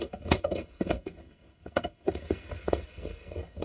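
A screwdriver working the screws of a small plastic LED floodlight's back cover, making irregular light clicks and scratches as the casing is handled.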